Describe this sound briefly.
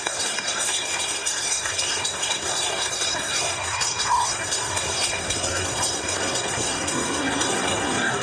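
C-130 Hercules four-engined turboprop flying low overhead: a steady high propeller whine over a deep drone.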